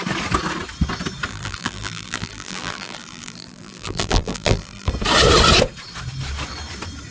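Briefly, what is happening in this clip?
Gutter guard sections being handled and worked into place between the shingles and the gutter.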